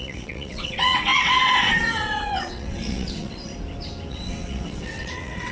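A rooster crowing once, about a second in, one loud call lasting under two seconds that drops in pitch at the end.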